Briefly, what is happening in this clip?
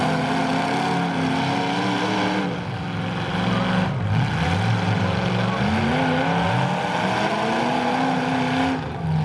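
Engines of two full-size demolition derby cars revving hard as they shove against each other while locked together. The pitch rises and falls again and again as the drivers get on and off the throttle.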